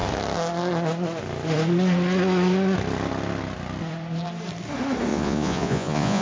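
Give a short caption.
WRC Rally1 cars with turbocharged 1.6-litre four-cylinder hybrid engines, driving a tarmac stage one after another.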